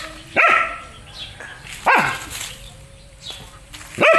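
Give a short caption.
A dog barking: about five short, sharp barks at uneven intervals, each falling quickly in pitch.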